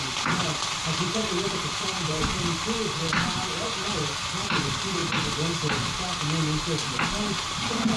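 Chopped garlic, tomato and mushrooms sizzling in a frying pan on medium heat, a steady hiss, with about six sharp clicks and knocks scattered through it, the loudest about three seconds in.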